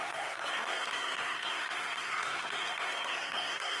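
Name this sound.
applause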